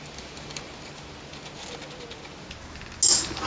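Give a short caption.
Metal rods of a crankshaft installer tool clinking as they are picked up off the workbench and set against the engine case.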